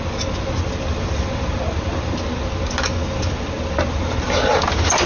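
Plastic model-kit parts trees being handled in a cardboard kit box: a few light clicks and rustles over a low steady hum, getting busier and louder near the end.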